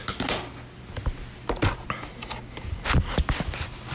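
A handful of light clicks and taps from things being handled on a tabletop, spaced irregularly over a few seconds, with faint room noise between them.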